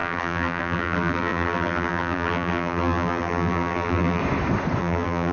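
Distant freight train running along the far riverbank: a steady rolling roar and rumble of wheels on rail.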